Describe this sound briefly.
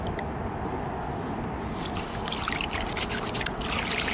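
Shallow river water lapping and trickling at a muddy shoreline, a steady wash.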